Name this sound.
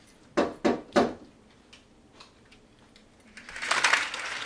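door knock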